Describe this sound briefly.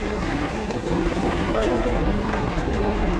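Wind rushing over the microphone of a mountain biker's camera while riding.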